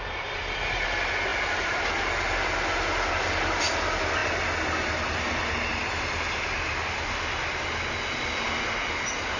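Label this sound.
freight train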